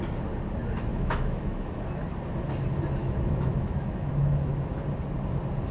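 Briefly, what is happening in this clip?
Metra commuter train running along the rails, heard from inside the passenger car as a steady low rumble, with a couple of sharp clicks.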